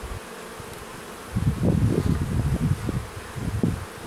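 Honeybees buzzing around an open hive with a brood frame lifted out, quieter at first and then louder and uneven from about one and a half seconds in.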